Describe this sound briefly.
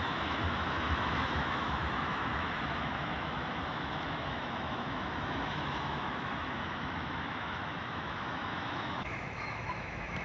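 Steady road traffic: cars driving past on a busy multi-lane road, a continuous rush of tyres and engines.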